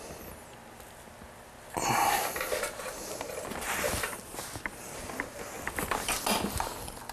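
Metal tool scraping and clicking against a motorcycle's gear-shift rod and linkage as the loosened rod is turned to lower the shift lever. It starts about one and a half seconds in with a run of rattling and scraping, then a few sharp clicks, the loudest about two-thirds of the way through.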